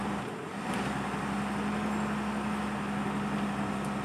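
Caterpillar wheel loader's diesel engine running at a steady pitch, with a brief dip about half a second in.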